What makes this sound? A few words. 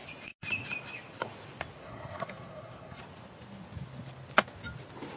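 birds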